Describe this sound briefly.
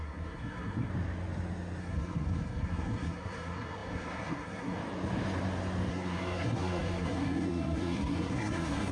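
Heavy truck's diesel engine labouring up a steep grade, its steady drone growing louder as it comes closer.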